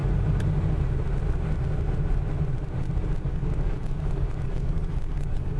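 Georgia Boy Maverick motorhome running on a gravel road, heard from inside the cab: a steady heavy low engine and drivetrain rumble mixed with the irregular crunch and rattle of tyres on loose gravel.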